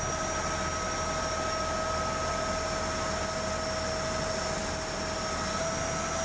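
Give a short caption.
Chao Phraya express boat's diesel engine running steadily under way: a constant low drone with a high whine held on a few steady tones, mixed with the rush of its wake against the hull.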